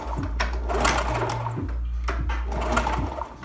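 Honda C70 Super Cub's 70cc single-cylinder engine being turned over without firing, a mechanical clatter and clicking, while its pulled spark plug is tested for spark: it gives no spark.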